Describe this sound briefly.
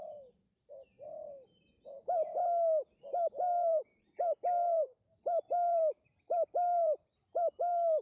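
Bird-lure call.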